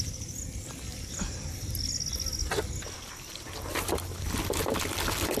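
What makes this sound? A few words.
meat tearing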